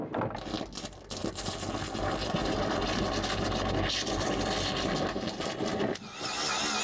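Stick welding arc on aluminium, with the current just raised 10 amps: a few sharp crackles as the arc strikes, then a steady crackling hiss for several seconds as the aluminium rod burns. A little after six seconds in it cuts off and a different steady sound with a wavering high whine takes over.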